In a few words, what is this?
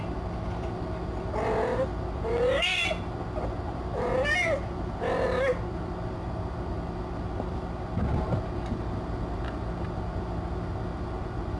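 cat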